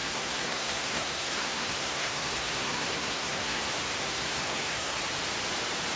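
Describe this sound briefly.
Loud, steady static hiss with nothing else in it, typical of a recording channel carrying no signal while the picture is a blank blue screen.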